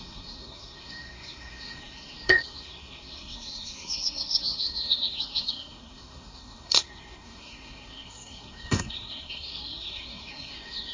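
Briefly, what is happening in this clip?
Small birds chirping and trilling, with several sharp clicks along the way.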